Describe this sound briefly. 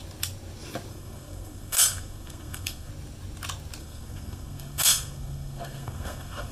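Plastic play and stop button levers of an opened Microsonics 301 microphonograph being pressed and released by hand: small scattered clicks.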